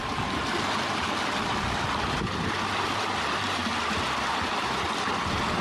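Fountain's ring of vertical water jets splashing into the basin, with water spilling over the stone edge: a steady rushing splash.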